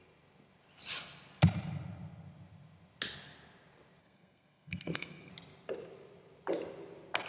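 A series of sharp knocks and taps, about eight of them at irregular gaps, each with a short ringing tail.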